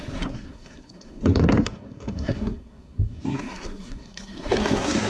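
Kayak paddle strokes: a double-bladed paddle dipping and pulling through the water in a series of separate splashing swishes, with a louder thump about a second in.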